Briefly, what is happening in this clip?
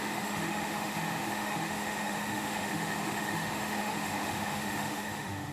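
Electric countertop blender running steadily, blending a thin liquid mix of milk, sugar and eggs.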